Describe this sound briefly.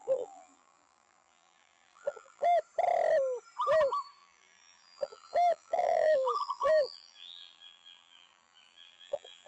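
Mixed calls of spotted doves, red collared doves and zebra doves: repeated phrases of low cooing, the loudest sounds, with higher chirping and trilling notes between them and short pauses.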